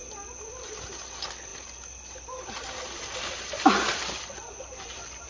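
A heavy bunch of green bananas being lifted off a bed of cut banana leaves: faint rustling, then about four seconds in a short strained vocal sound with a burst of leaf and stalk rustling as the bunch comes up.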